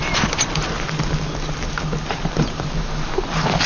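Pet rabbit's paws pattering and scuffling on a rug as it hops and turns close to the microphone: a string of soft, irregular clicks, one louder just before the end, over a steady low hum.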